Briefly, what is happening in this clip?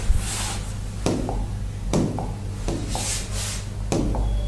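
A pen tapping on the glass of an interactive touchscreen display, about five sharp taps spaced irregularly. Two brief scratchy swishes come in between, over a steady low hum.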